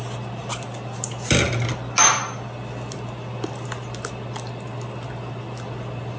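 Kitchen utensils working in a glass mixing bowl of thick cream cheese batter: a short knock and scrape about a second in, then a sharp clink that rings briefly off the glass. The stirring with a silicone spatula is quiet, under a steady low hum.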